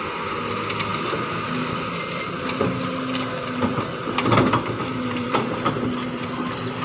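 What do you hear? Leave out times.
Kobelco hydraulic excavator's diesel engine running steadily as the arm and bucket work.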